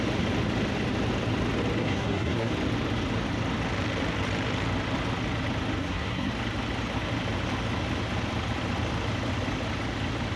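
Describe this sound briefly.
Small farm tractor's engine running steadily as it pulls a two-bottom mouldboard plough.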